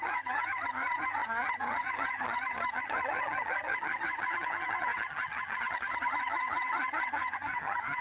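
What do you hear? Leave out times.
A large flock of lesser Canada geese honking and cackling continuously, many birds calling at once.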